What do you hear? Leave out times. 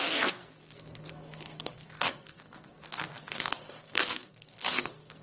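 Brown packing tape being peeled and ripped off a plastic courier mailer, with the mailer's plastic crinkling under the hands: a long run of irregular rasping rips and rustles.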